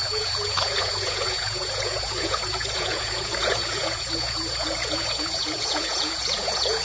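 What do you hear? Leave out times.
Stream water running and trickling, with a thin steady high tone over it.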